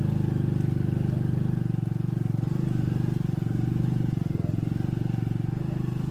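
Motorcycle engine running steadily, heard from on board as the bike rides along a muddy dirt track, its note holding fairly even with a slight swell a little past the middle.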